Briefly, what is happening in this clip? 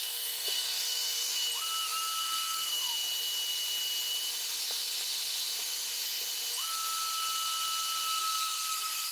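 Plunge router running and cutting inlay grooves in an oak tabletop: a steady high-pitched whine over a continuous rushing cutting noise.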